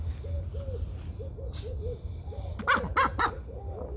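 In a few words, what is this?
dog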